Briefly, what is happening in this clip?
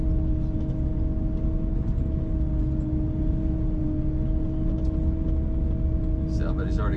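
Snow groomer (snowcat) heard from inside its cab as it drives along a snowy trail: the engine and tracks run steadily with a constant whine over a low rumble. It is only travelling, not grooming.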